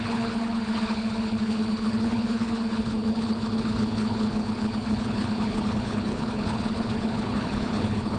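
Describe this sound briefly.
DJI F450 Flamewheel quadcopter's electric motors and propellers running in flight, recorded by the camera on the craft: a steady buzzing hum, with higher tones drifting up and down as the motor speeds change.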